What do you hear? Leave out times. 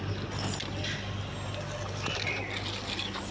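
Scattered small clicks and rattles of plastic toy vehicles and pebbles on gravel, three sharper clicks standing out, over a steady low hum.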